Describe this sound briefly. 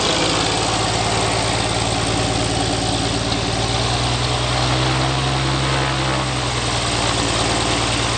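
An aerobatic monoplane's propeller-driven piston engine runs steadily at low power while the plane taxis.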